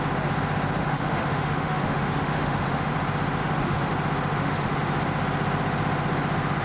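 Mobile crane's diesel engine idling steadily, with an even low hum and pulse.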